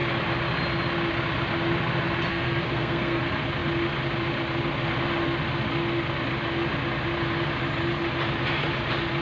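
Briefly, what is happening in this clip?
Case backhoe loader's diesel engine running steadily.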